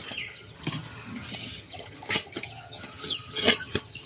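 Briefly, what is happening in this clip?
Pieces of mrigal carp sizzling as they fry in hot oil in a wok.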